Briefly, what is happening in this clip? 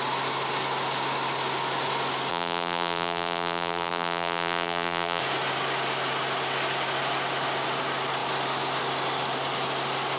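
Helicopter in cruising flight heard from inside the cabin: a steady low drone from the rotor and engine over a constant rushing noise, unchanging in pitch and level.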